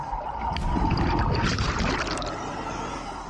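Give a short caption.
Scuba regulator heard underwater.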